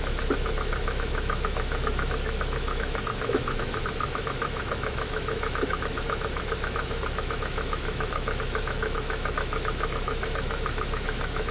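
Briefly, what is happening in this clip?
A 4x4's engine idling steadily with an even, rapid beat.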